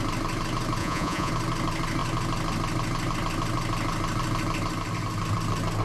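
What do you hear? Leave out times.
A few clicks and knocks.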